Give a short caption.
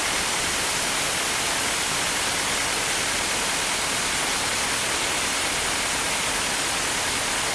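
The diesel engine of an Atlas Copco XAS97 portable air compressor running steadily at idle.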